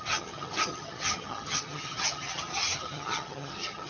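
Scissors cutting through cloth: faint, repeated snips about twice a second.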